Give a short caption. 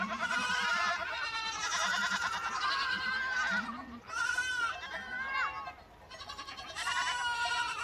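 A large herd of goats and their kids, with some sheep among them, bleating continuously. Many calls overlap.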